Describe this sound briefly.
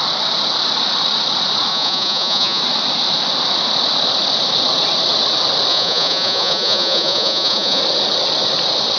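Steady outdoor background noise by a reedy pond: a constant high-pitched hiss over a softer, lower rush, with no distinct events.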